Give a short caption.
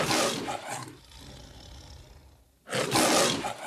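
The MGM studio logo's lion roar.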